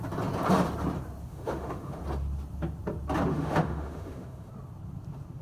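Wooden spoon scraping around the inside of a pot of caramelizing sugar as it is stirred, in a few uneven strokes. The loudest stroke comes about half a second in and another strong one just past the middle.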